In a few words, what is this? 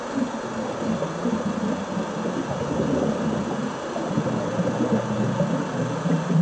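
scuba bubbles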